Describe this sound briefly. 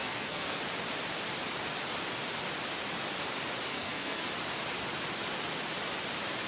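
A steady, unchanging hiss like static, spread evenly from low to high pitches, with no other sound.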